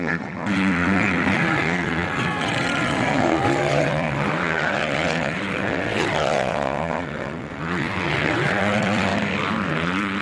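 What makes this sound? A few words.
motorcycle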